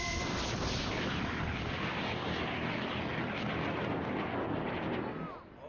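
Solid-fuel L850 first-stage motor of a two-stage high-power rocket lifting off: a loud rushing roar that steadily loses its treble and fades as the rocket climbs away. It dies out about five seconds in.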